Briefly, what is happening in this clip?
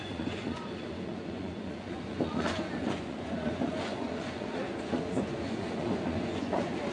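Tanzania Railways passenger train pulling out of the station: a steady rumble with the wheels clicking and clattering over the rail joints.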